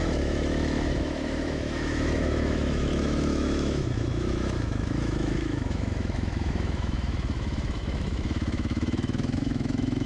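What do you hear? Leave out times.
Dirt bike engine running under load while riding a trail, its revs rising and falling as the rider works the throttle.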